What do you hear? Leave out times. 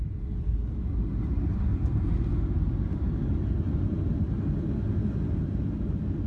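Steady low rumble inside the cabin of a Boeing 737-700 during its landing rollout, the engine and the wheels running on the runway.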